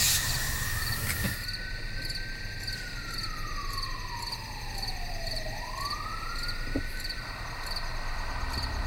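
A police siren wailing in one slow cycle: its pitch rises, holds, sinks slowly, rises again and then cuts off. Crickets chirp steadily about twice a second underneath.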